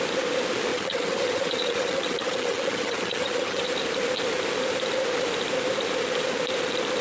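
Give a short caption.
Underwater ambience picked up through a submerged action camera's housing.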